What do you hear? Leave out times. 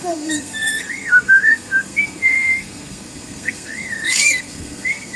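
Pet lories whistling in a cage: a run of short, wavering whistled notes with sharp high chirps between them.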